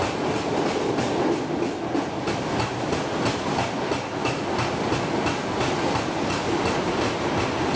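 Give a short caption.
Vintage wooden Buenos Aires Underground car (Line A's La Brugeoise stock) running through a tunnel: a loud, steady rumble and rattle with constant clickety-clack of the wheels over the rail joints.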